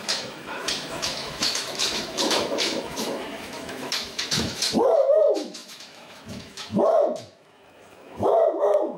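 Clumber spaniel barking three times, a couple of seconds apart, each bark dropping in pitch at its end. Before the barks, quick light clicking comes from her claws on the hardwood floor as she walks about.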